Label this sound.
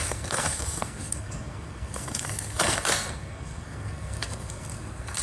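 plastic packaging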